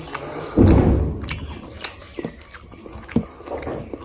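Close-miked chewing of pork and rice, with short wet mouth clicks and smacks every half second or so. A low thump about a second in is the loudest sound.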